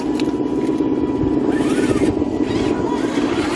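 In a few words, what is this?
RC car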